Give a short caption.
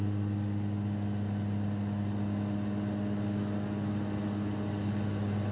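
Cabin noise of a Bombardier Dash 8 Q400 climbing after takeoff, heard from a seat beside the wing: the Pratt & Whitney PW150A turboprop and its six-blade propeller give a loud, steady deep drone with a low hum over a rush of air. The sound holds constant, with no change in engine power.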